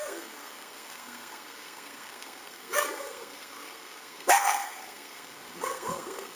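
Papillon barking four times, a second or two apart, with the third bark the loudest.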